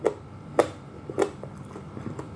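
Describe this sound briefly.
Close-up chewing and biting of breaded fried chicken and rice, with sharp crunchy clicks at intervals.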